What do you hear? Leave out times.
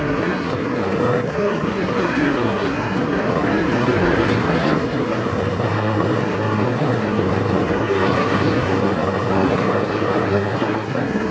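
Strong wind buffeting the microphone over choppy river water: a loud, steady rushing noise.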